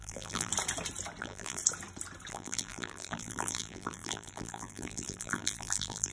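Water pouring out of an upside-down plastic water bottle into a ceramic bathroom sink. It splashes and gulps unevenly as air bubbles up through the neck into the unswirled bottle, slowing the flow.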